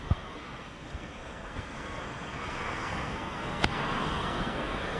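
Small waves breaking and washing up a sand-and-shingle shore, the surf swelling louder about halfway through, with wind on the microphone. A few sharp knocks cut through it, the loudest right at the start and another just before the end.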